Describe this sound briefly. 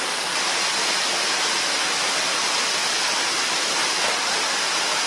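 A small waterfall, about 3 m high, pouring steadily into its plunge pool: an even, unbroken rush of falling water.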